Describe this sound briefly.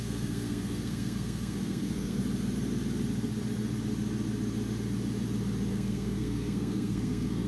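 Pontiac Firebird engine idling steadily.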